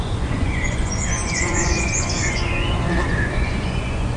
berlin, bergmannstraße: friedrichswerderscher friedhof - the city, the country & me: cemetery of dorothenstadt's and friedrichswerder's congregation
cemetery ambience, birds
the city, the country & me: april 24, 2011